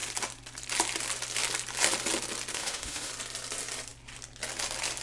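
Clear plastic bags of diamond painting drills crinkling and rustling as they are handled and sorted by hand, a steady crackle of small clicks.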